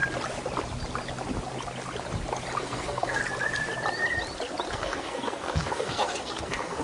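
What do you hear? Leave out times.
Water lapping against a small boat's hull, with scattered small knocks and clicks.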